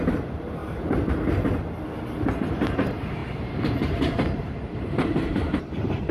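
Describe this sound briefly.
Long freight train of covered hopper wagons rolling past at speed, its steel wheels clicking over rail joints in a regular clickety-clack as wagon after wagon goes by.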